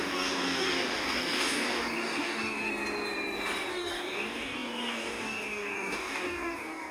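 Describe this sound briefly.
Interior running noise of a VDL SB200 single-deck bus heard from the saloon. The driveline whine falls slowly in pitch and the noise grows quieter as the bus slows.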